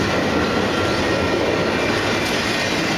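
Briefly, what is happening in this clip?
Double-stack intermodal freight train cars rolling past at close range: a steady rumble and clatter of steel wheels on the rails, with a faint steady high squeal from the wheels.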